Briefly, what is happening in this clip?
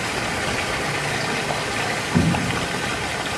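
Water pouring from a sheer waterfall spout into a swimming pool.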